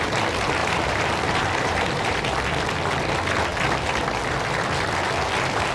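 Studio applause: a crowd of people clapping steadily, tailing off just at the end.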